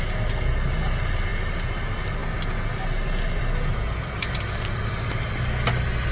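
Car engine and tyre rumble heard from inside the cabin as the car moves slowly, a steady low drone with a few short clicks.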